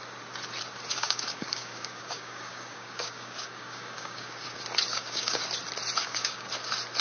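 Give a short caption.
Green iguana biting and tearing leafy greens.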